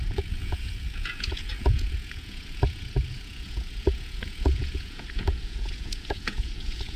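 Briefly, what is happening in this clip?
Mountain bike rolling along a dirt singletrack: steady tyre and rushing-air noise, with frequent sharp clicks and rattles from the bike as it rides over bumps and roots.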